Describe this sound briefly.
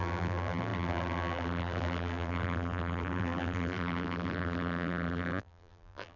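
Petrol rotary lawn mower running steadily at full throttle as it is pushed over scarified turf, collecting the raked-out thatch.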